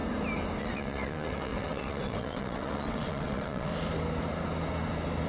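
Large Volvo crawler excavator's diesel engine running steadily with a low hum as it digs sand and loads a dump truck.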